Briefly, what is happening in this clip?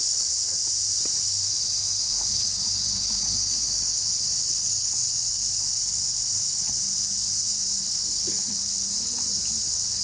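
Dense insect chorus: a loud, steady, high-pitched drone that runs without a break.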